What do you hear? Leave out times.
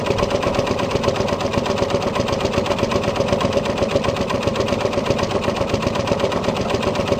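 Old single-cylinder marine engine idling with a steady, even putt-putt-putt.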